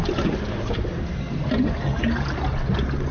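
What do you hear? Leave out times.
Wind rumbling on the microphone over water sloshing against a boat's hull at sea, a steady low rumble without distinct events.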